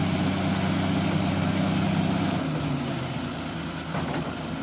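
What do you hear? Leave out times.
Diesel engines of a Caterpillar excavator and backhoe loader working in deep mud.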